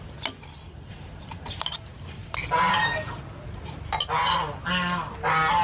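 Geese honking: four calls, each about half a second long, in the second half. Before them come two sharp clicks, about a second apart, of a metal spoon against a clay pot.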